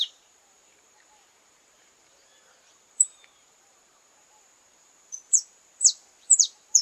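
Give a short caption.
Saffron finch singing.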